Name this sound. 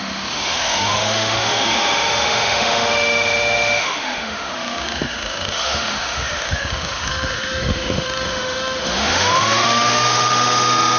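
leaf blower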